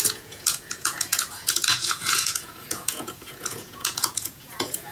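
Rolled newspaper tubes being woven in and out of paper stakes: a string of faint, irregular light clicks and paper rustles.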